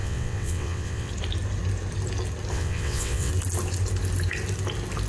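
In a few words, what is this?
frying oil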